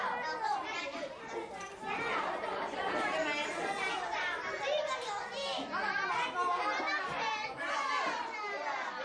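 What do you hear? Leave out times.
Many young children talking and calling out over one another at once, a continuous busy chatter of overlapping voices in a classroom.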